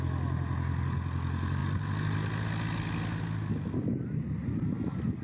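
Small single-engine Cessna's piston engine running at taxi power with its propeller turning, a steady low drone. About three and a half seconds in it gives way to a rougher, uneven rumble as the plane takes off.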